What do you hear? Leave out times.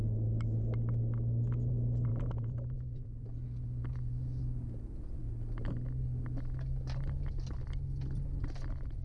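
Vehicle engine and tyres giving a steady low rumble, heard from inside the cabin while driving across sand.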